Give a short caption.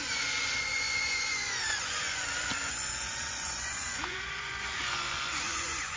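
Small electric motors of a radio-controlled toy excavator whining as the boom, arm and bucket move. The pitch steps up and down with each move, and the whine cuts out briefly a few times between moves.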